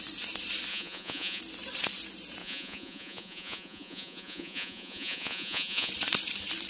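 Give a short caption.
Chopped garlic sizzling in hot oil, being fried toward brown and crunchy, while a silicone spatula stirs and scrapes it around the pan.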